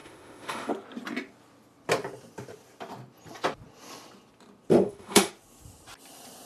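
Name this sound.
handling knocks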